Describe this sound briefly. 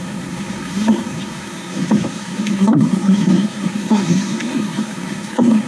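Scattered knocks and clicks of fishing tackle and hands against a small boat while a hook is baited and a rod is handled.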